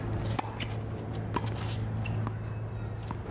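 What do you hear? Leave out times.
Tennis ball struck by rackets and bouncing on a hard court.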